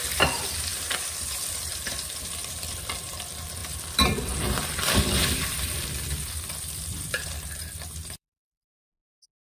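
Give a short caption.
Salmon fillets sizzling steadily in hot coconut oil in a cast-iron pan, with a few sharp scrapes and clicks of a metal spatula against the pan as the fillets are lifted out.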